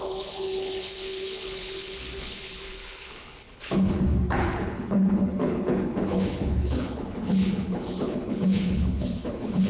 Christuskirche, Hamm, Germany - Blessing the Afrika Festival...
… we are at the community hall of a Lutheran church, the “Christuskirche”, in Hamm West… a large very colourful audience is gathered here… many in African attire… inside the hall, the opening of the Afrika Festival is reaching its peak… Yemi Ojo on the drum performs a traditional Yoruba blessing for this day… two women pick up and join in with “native” and Christian African songs, Yvonne Chipo Makopa and Godsglory Jibrill-ellems… it’s the Yes Afrika Festival 2014…